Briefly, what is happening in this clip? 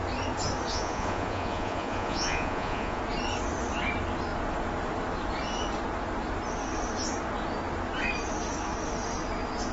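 Canaries giving short, scattered high chirps and calls.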